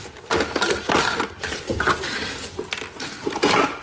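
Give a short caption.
Small plastic toy pieces clattering and knocking together in a run of quick, irregular clicks as toys are gathered up and put away.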